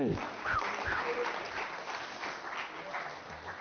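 Audience applauding in a lecture hall after a short loud voice at the start. The clapping fades out toward the end.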